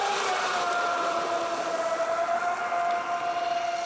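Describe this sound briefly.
Pro Boat Zelos 36 Twin RC catamaran's twin brushless motors on a 6S LiPo, accelerating hard across the water.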